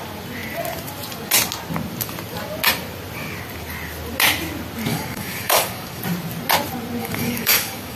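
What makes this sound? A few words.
slime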